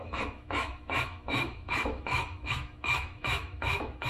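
Flat metal file rasping across the cut end of a wooden dowel rod handle in quick, even strokes, about four a second, smoothing the end.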